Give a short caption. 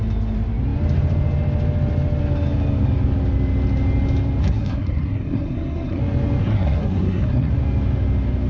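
Scania N230UD OmniDekka double-decker bus's five-cylinder diesel engine under way, heard from the upper deck.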